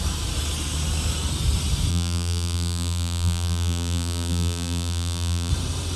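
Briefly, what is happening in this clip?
Wind buffeting the microphone: a low rumble under a steady hiss.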